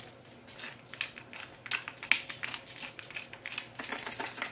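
Hand-twisted pepper mill grinding peppercorns: a run of small, irregular crunching clicks, busiest near the end.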